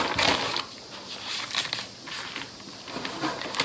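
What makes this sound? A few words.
packaging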